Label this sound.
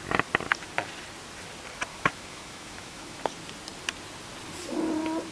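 cat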